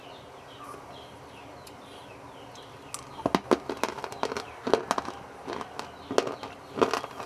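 Hard, sun-dried pieces being bitten and crunched close to the microphone. From about three seconds in, loud sharp cracks come in quick succession: the pieces are dried so hard that they crack loudly with each bite.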